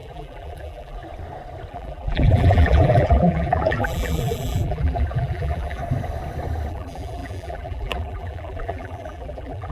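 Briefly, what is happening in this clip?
Scuba diver breathing underwater through a regulator.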